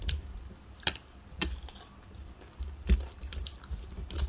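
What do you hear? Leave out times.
Close-miked chewing of chow mein noodles: wet smacking with irregular sharp clicks and soft low thumps.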